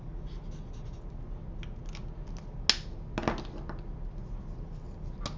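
Stampin' Blends alcohol marker nibs scratching lightly on cardstock, with a sharp plastic click about two and a half seconds in and a few softer knocks just after it, then one more small click near the end, as markers are set down and swapped.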